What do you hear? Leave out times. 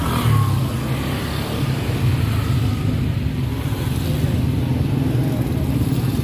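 Motorcycle and car engines running close by in slow street traffic, a steady low rumble.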